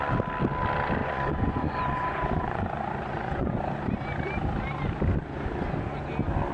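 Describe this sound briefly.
Bo 105 twin-turbine helicopter flying aerobatic manoeuvres overhead, its rotor and engines heard steadily with gusty, knocking buffeting on the microphone.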